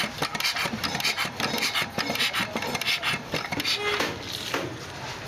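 Rapid, irregular rasping and clattering strokes, several a second, from hand work on an R180 single-cylinder diesel engine's fuel system while its injector nozzle is being checked out of the engine.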